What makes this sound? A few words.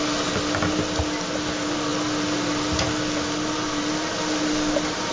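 frying food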